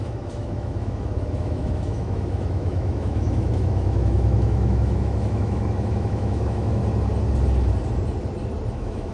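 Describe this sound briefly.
Interior of an Iveco Urbanway 12 Hybrid city bus on the move.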